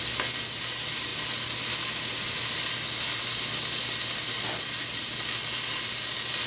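Seasoned boneless, skinless chicken breasts sizzling steadily as they fry in a hot pot, with a few faint taps as the pieces are turned over.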